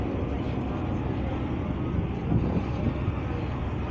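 Passenger ferry's engines running with a steady low drone and rushing noise, with one brief thump about halfway through.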